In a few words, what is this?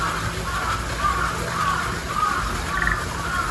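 frogs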